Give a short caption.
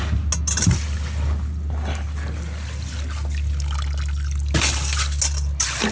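Slotted ice skimmer stirring and scooping slush and ice chips in a water-filled ice-fishing hole, water trickling and dripping, with a few sharp knocks.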